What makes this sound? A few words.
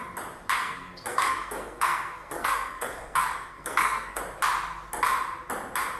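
table tennis ball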